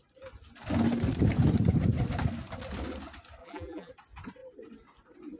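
Domestic pigeons cooing in a loft, with a loud burst of wing flapping and scuffling about half a second in that lasts about two seconds as a pigeon is caught by hand.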